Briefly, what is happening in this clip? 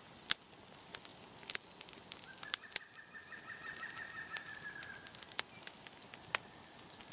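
Kindling fire crackling and popping in sharp, irregular snaps. Several short songs of woodland birds run beneath it.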